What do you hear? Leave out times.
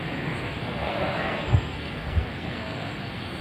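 Steady wind noise rushing over a phone microphone in the open.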